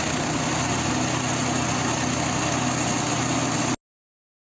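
Petrol engine of a GTS 1500E tube and cardboard shredder (chipper) running steadily, then cutting off abruptly about four seconds in.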